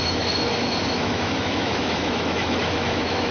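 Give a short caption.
Passenger train coaches rolling past close by: a loud, steady rumble and clatter of wheels on the rails.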